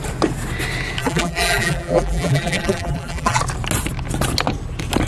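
Hand ratchet pipe threader's die head being turned on black iron pipe: irregular metal clicks and short scraping sounds, with the sharpest clicks about four seconds in.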